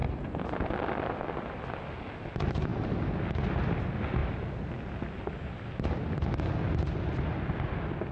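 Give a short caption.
Aerial firework shells bursting in a display.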